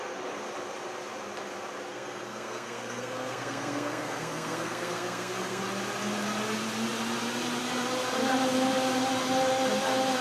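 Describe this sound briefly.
Vitamix blender switched on.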